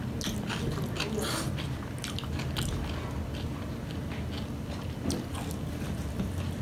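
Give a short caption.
Soft chewing and mouth sounds of a man eating rice by hand, with scattered light clicks and smacks as his fingers work the rice on a steel plate.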